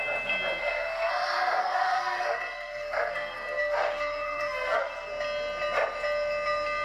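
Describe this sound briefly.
Model N&W J-class 4-8-4 steam locomotive's onboard sound system: rapid steam chuffing while it runs, two brief squealing glides as it slows.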